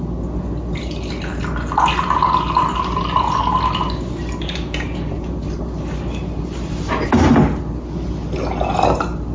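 Vinegar pouring from a bottle into a glass measuring cup: a thin trickle, with a steady ringing note for about two seconds as the cup fills. One sharp knock comes about six and a half seconds in.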